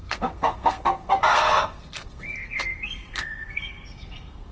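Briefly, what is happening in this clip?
Goats bleating, about five quavering bleats spread out.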